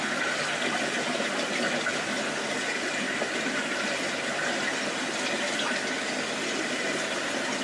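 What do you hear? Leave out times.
Steady bubbling and splashing of air-driven aquarium filters, air rising in streams of bubbles through the water of goldfish tanks.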